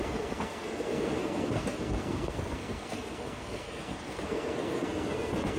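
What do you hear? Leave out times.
Passenger carriage of a diesel-hauled train running at speed: a steady rumble and clatter of steel wheels on the rails with irregular low thumps, heard from an open side window.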